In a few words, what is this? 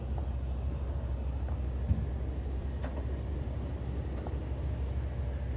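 bus engine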